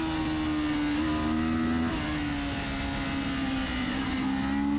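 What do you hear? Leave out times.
Kawasaki Ninja 400 parallel-twin engine at race pace, held at high revs. Its pitch rises.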